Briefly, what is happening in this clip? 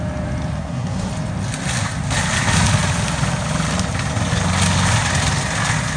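Kubota SVL compact track loader with a forestry mulcher head running hard, its diesel engine and spinning mulcher drum giving a steady din, with louder crackling surges as the drum chews into brush and trees. Its reversing alarm beeps in three spells as the machine backs up.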